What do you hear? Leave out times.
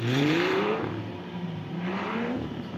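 Off-road buggy engine revving hard over and over, its pitch rising and falling as the throttle is opened and released across the mud mounds, with rough surges of exhaust noise on each rise.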